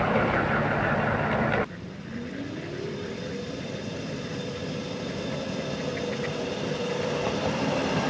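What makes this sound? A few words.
miniature locomotive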